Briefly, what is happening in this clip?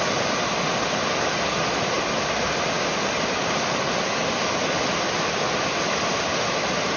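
Mountain river rushing over rocks and rapids, a steady wash of water.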